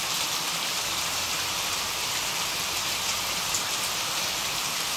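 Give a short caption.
Steady rain falling: an even hiss with scattered louder drop ticks.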